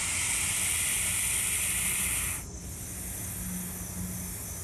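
Eastern hognose snake hissing: one long, forceful hiss that cuts off suddenly about two and a half seconds in. It is part of its defensive bluff, with its neck flattened into a cobra-like hood.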